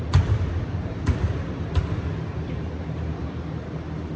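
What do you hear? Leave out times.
A basketball bouncing on a hardwood gym floor.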